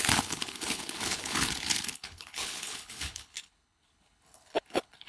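Clear plastic packaging crinkling as it is pulled off a rolled diamond painting canvas, stopping about three seconds in. A short rustle of the canvas being handled near the end.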